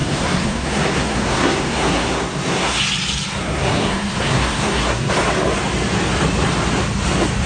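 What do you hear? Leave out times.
A steady engine hum.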